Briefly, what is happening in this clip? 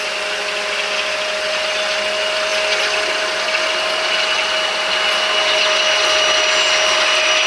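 Class 232 'Ludmilla' diesel locomotive approaching with a freight train: a steady engine whine of several held tones that slowly grows louder as it nears.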